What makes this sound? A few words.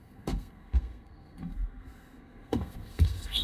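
thumps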